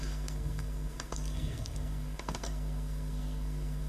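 A few light clicks from working a computer, in two small clusters about a second in and about two and a half seconds in, over a steady low hum.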